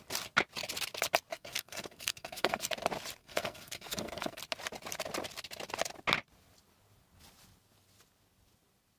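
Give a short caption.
A hand-held utensil stirring mascarpone into beaten egg yolks and sugar in a glass bowl, clicking and scraping against the glass.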